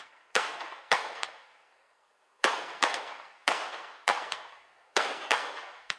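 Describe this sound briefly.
Aerial fireworks going off in a quick series of sharp bangs, often two or three close together, each trailing off in a short echo.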